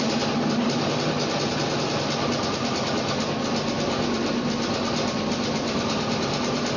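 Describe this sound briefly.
A steady low mechanical hum.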